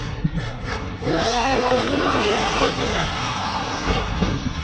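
Two radio-controlled boats running on the water, their motors' pitch rising and falling in swells as the throttle changes, over a steady rushing hiss.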